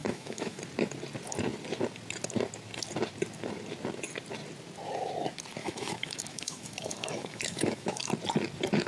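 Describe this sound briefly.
Edible clay being bitten and chewed with the mouth closed: close, dry crunching made of many small crackles, with a few sharper crunches now and then.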